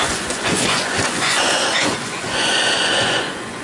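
A few light knocks and rustles from a subwoofer and its wires being handled, then a short breathy exhale through the nose about two and a half seconds in.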